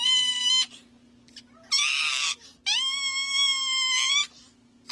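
Chihuahua screaming while its claws are clipped: high-pitched, drawn-out shrieks. A short one comes at the start, a harsh rasping screech about two seconds in, and a long wail from about three to four and a half seconds.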